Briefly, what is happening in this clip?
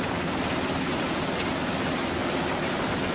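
US Navy MH-60S Sea Hawk helicopter running on a ship's flight deck: steady whine and rush of its twin turboshaft engines and turning rotors as it lifts off and climbs away.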